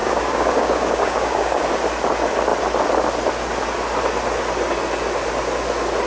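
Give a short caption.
A train rolling past close by: a steady rushing noise of the cars and wheels on the rails, with a low steady hum underneath.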